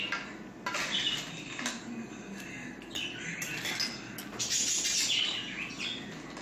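Small pet birds chirping in a cage in bursts every second or so, with cutlery clinking on plates.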